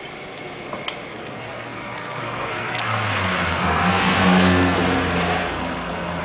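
A motor vehicle's engine, rising in level from about two and a half seconds in and loudest around three and a half to four and a half seconds in, then easing off. A couple of light clicks about half a second in.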